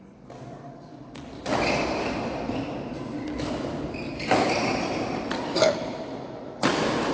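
Badminton rackets striking a shuttlecock during a rally: about five sharp hits a second or more apart, the first about one and a half seconds in, each ringing on in a large hall.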